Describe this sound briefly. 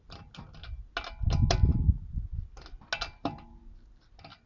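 Metal-on-metal clicks and clinks from lug nuts, a wrench and a red hydraulic floor jack being worked during a car wheel change. The clicks come irregularly throughout, some with a brief ring, with a few low rumbles between them.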